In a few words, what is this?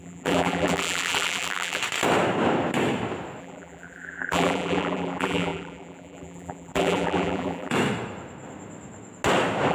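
fireworks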